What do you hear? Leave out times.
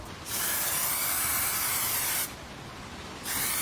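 A blade scraping and trimming masking tape on a painted metal part, in irregular scratchy strokes.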